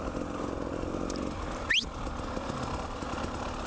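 Dirt bike engine running steadily at trail-riding speed, heard up close from the rider's own bike, with one brief, sharp rising squeak about two seconds in.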